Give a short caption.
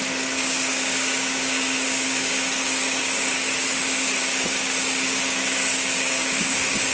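Fiber laser marking machine running with a steady fan whir and an even hum.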